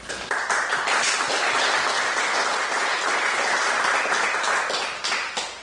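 Audience applauding. The clapping starts about half a second in and dies away near the end.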